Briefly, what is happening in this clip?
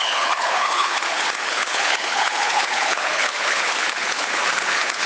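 Audience applauding steadily, a dense even clapping with a few faint voices over it.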